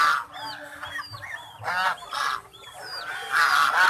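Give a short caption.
A group of white domestic geese honking over and over, loud calls coming in quick clusters with short pauses between them.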